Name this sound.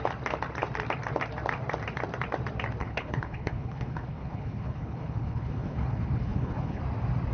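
applause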